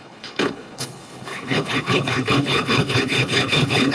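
Whetstone on a guided-angle sharpening system's rod, rubbed in quick back-and-forth strokes along the edge of a Chinese chef's knife: a steady rapid rasping grind that starts about one and a half seconds in. Before it there are two light clicks.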